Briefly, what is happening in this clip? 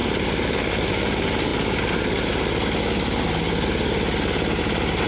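A BCS three-wheel reaper binder's Greaves 10 HP engine running steadily under load as the machine cuts and binds standing wheat.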